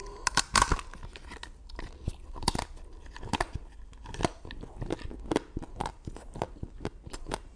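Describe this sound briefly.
Close-miked crunching and chewing of hard chocolate shaped like a dress shoe, with sharp snaps as pieces are bitten off.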